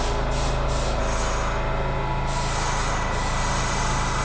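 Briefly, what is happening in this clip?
Air hissing in a string of short bursts from an R68 subway train's brakes as the train comes to a stop, over a steady low hum from the car.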